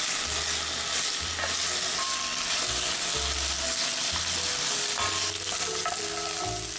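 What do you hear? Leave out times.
Tofu, carrot, bell pepper and zucchini stir-frying in oil in an enamelled pan: a steady sizzle, with a wooden spatula knocking and scraping against the pan many times as the pieces are turned.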